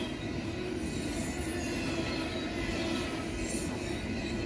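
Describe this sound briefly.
Intermodal freight train rolling past: loud steady wheel-on-rail noise with wheel squeals sliding down in pitch.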